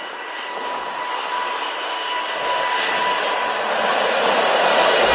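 Twin turbofans of a China Eastern Airbus A350 (Rolls-Royce Trent XWB) at takeoff power during the takeoff roll: a steady whine over a rushing hiss that grows louder, with a deep rumble coming in near the end.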